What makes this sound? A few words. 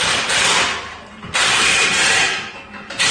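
air tool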